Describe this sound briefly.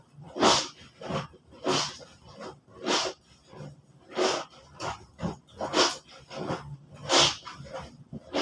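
Wet, soapy clothes being scrubbed by hand in a plastic basin.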